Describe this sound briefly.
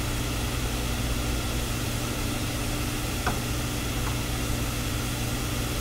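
Diced onion sizzling steadily in hot oil in a frying pan: an even, continuous hiss.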